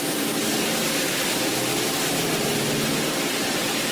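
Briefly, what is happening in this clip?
Cleanvac BRS 320 automatic carpet washing machine running as it washes a foam-covered carpet: a steady machine hum with an even hiss over it, from its four brushes driven by geared motors.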